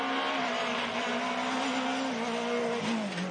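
Renault Clio rally car's engine held at high revs over loud rushing tyre-on-gravel noise; the engine note drops a little past two and a half seconds in as the revs fall.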